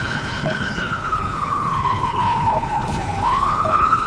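Emergency vehicle siren on a wail cycle, a slow fall in pitch followed by a rise again near the end, growing louder.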